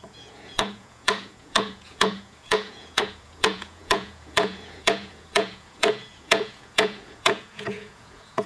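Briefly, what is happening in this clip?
Wooden mallet driving a framing chisel into a timber beam, chopping out waste between saw kerfs on a timber-frame joint.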